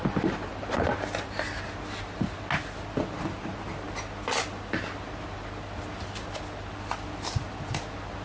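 Cardboard tablet box being handled and opened: the lid slid off and set down, then the tablet in its paper sleeve lifted out. This makes a scattered series of sharp taps, scrapes and brief rustles, the loudest about a second in, over a faint steady low hum.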